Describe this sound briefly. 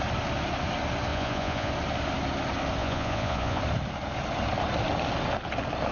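Sterling L8500 water truck's Caterpillar C7 inline-six diesel engine running steadily, with a broad hiss of water spraying from the rear spray bar.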